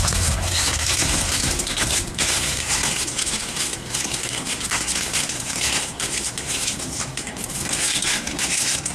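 Aluminium foil being pressed and smoothed flat by hand onto a wire rack, crinkling and crackling with many small sharp clicks.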